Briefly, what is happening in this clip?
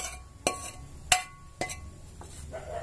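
Steel ladle clinking and scraping against a steel bowl as roasted nuts are tipped into a pot of boiling rice kheer.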